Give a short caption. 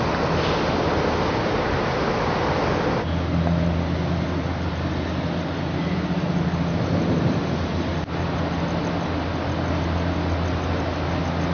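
Outdoor ambience beside a large moored car ferry: a steady rush of noise.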